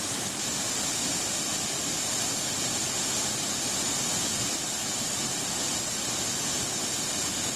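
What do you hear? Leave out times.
Waterfall in full flow plunging into its plunge pool: a loud, steady, unbroken rush of falling and churning water.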